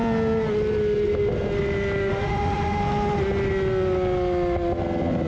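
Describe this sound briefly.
Yamaha YZF-R6 inline-four through a LeoVince SBK full-system exhaust, running hard at high revs, its pitch falling and climbing again several times with throttle and gear changes. Wind rushes over the microphone underneath.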